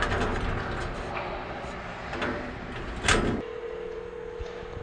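Rustling and knocks against the thin metal walls of a locker as someone shifts about inside it, with one sharp bang about three seconds in. Then, from about three and a half seconds in, a steady single tone from a mobile phone: the ringing tone of an outgoing call.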